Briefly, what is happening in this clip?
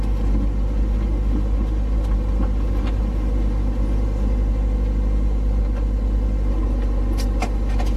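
A car's engine and road noise heard from inside the cabin while driving, as a steady low drone. The engine note shifts a little as the car takes the bends.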